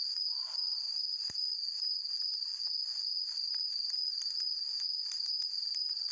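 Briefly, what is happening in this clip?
A steady, high-pitched insect trill with a fine pulsing texture, running unbroken.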